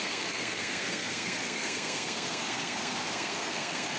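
Small river in spate, swollen by heavy rain: muddy floodwater rushing and churning through a concrete-walled channel with a steady rush.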